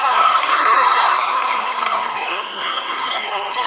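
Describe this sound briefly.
Audience cheering and screaming, many high-pitched voices overlapping.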